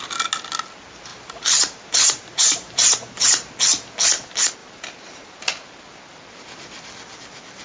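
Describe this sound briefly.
Small brass lighter parts handled with gloved hands.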